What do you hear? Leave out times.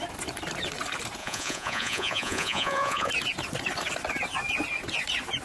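Chickens clucking softly while feeding at a flock feeder, with scattered pecking taps.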